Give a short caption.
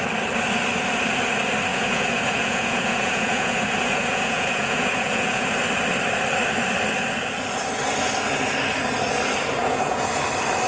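Forge air blower running steadily, a loud even rush of air into the fire.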